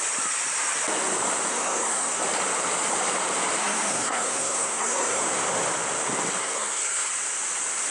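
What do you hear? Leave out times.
Wind and small waves on open water: a steady, rushing outdoor hiss with a constant high-pitched band above it.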